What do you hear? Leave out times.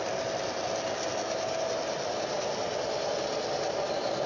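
O scale model diesel train, a Chesapeake & Ohio EMD F7 A-B set with a GP9, running past: a steady hum of motors and wheels on the track, with wheels clicking over rail joints.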